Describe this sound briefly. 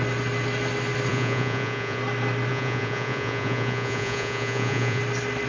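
Metal lathe running steadily, spinning a pool cue shaft while a cutting tool trims the new cue tip down to the ferrule: a steady motor hum.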